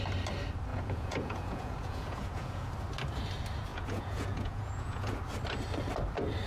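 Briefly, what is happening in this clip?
Screwdriver tightening a hose clamp on a radiator hose: scattered clicks, scrapes and small metal knocks.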